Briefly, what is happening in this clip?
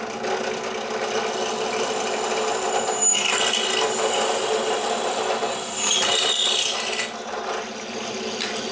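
Bench drill press motor running steadily with an even hum.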